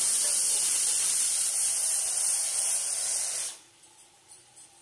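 Aluminium pressure cooker on a gas burner letting off steam through its weighted whistle: a loud, steady hiss lasting about three and a half seconds that cuts off suddenly. The whistle marks that the cooker has come up to full pressure.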